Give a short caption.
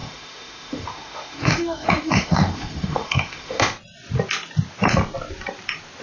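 Handling noise from a handheld camera: irregular knocks, clicks and rubbing on the microphone as it is moved about against clothing.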